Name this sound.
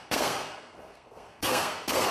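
handgun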